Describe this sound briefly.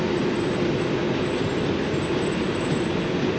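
Steady mechanical rumble of a truck rolling slowly, heard from inside the cab.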